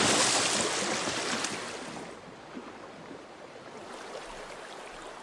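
Rushing river water, loud at first, then fading over about two seconds to a quieter, steady flow.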